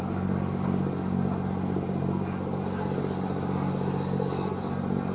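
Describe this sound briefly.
A boat's engine running with a steady low drone, along with the rush of water and wind noise.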